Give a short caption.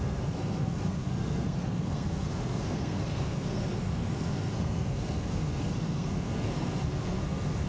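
Steady rushing and droning inside a glider's cockpit while under aerotow: air streaming over the canopy, with the tow plane's engine running ahead.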